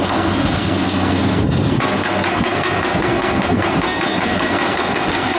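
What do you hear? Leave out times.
Hydraulic breaker on an excavator hammering a thick concrete bunker wall in rapid, steady blows, with the excavators' diesel engines running underneath.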